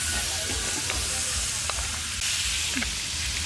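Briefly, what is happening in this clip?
Butter sizzling steadily as it melts in a very hot wok.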